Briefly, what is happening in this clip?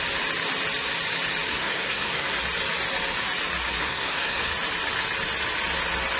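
Band sawmill blade cutting lengthwise through a jackfruit-wood log: a steady rushing, hissing noise that holds at one level throughout, with a faint hum underneath.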